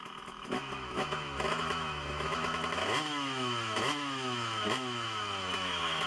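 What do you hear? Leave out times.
KTM SX250 single-cylinder two-stroke dirt bike engine, fitted with a Pro Circuit R-304 stainless shorty silencer, ticking over at a steady idle.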